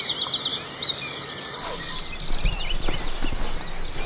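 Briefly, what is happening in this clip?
Songbirds singing outdoors, with repeated fast, high trills throughout.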